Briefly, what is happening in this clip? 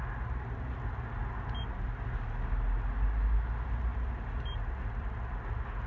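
Short single beeps from a Cat C Series excavator monitor panel's keypad as its buttons are pressed, about a dozen at irregular intervals, over a steady low rumble.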